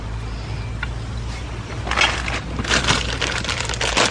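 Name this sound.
plastic bag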